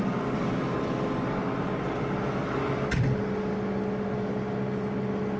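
Tractor engine running steadily, driving a grain-bag debagger and its auger as they unload barley into a chaser bin. About two and a half seconds in there is a single knock as the tractor's cab door is shut.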